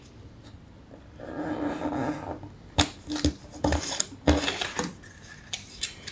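A paper pattern being handled and cut with a craft knife: a stretch of paper rustling, then a series of sharp clicks and scrapes as the blade cuts slots into the paper.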